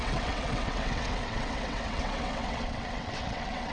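Scania R 450 truck's 13-litre inline-six diesel engine idling steadily.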